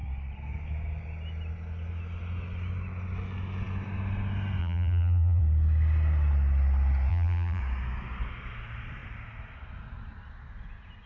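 A motor vehicle driving past: its engine and tyre noise swell to a peak about five seconds in, the engine note drops in pitch as it passes, then it fades away.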